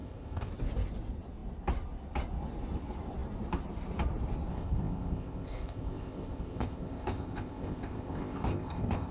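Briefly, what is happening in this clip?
Ffestiniog Railway narrow-gauge passenger coaches rolling slowly past: a steady low rumble from the wheels on the track, with sharp clicks at irregular intervals.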